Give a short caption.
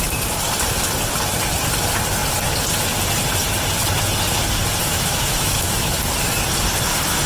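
Steady rain falling, an even hiss dotted with many small drop ticks.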